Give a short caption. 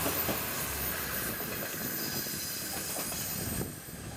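JR East KiHa 110 series two-car diesel railcar pulling away.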